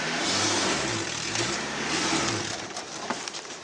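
A pickup truck engine revs up and down repeatedly, in about three swells, as its rear wheel spins and churns in wet mud trying to get the truck moving. Near the end the revving eases and a run of sharp crackling clicks takes over.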